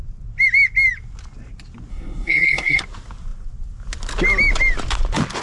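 Wigeon whistles: three bursts of three quick whistled notes, about a second in, about two and a half seconds in, and near the end, the last one over a rushing sound.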